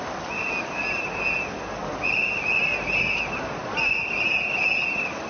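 Whistles blown in short, sharp blasts, in quick runs of two to four, over the steady noise of a large crowd.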